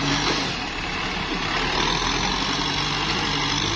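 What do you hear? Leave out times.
Compact tractor's diesel engine working under load as its front dozer blade pushes wet mud.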